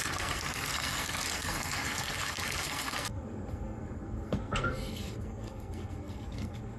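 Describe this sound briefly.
Beaten egg sizzling in an oiled rectangular omelette pan as a wooden spatula scrapes and rolls it, with light taps and knocks of the spatula on the pan.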